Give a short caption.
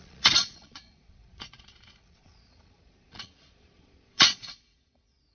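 Irregular sharp knocks and clanks of tool work on a tire, several of them ringing.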